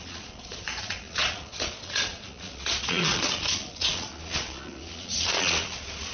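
Plastic protective wrapping being cut and pulled off a new electric scooter: a run of short rustles, crinkles and scrapes, loudest about two and a half seconds in and again near the end.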